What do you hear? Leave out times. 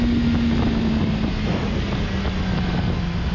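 Suzuki GSX-S750's inline-four engine running at road speed over a steady rush of wind.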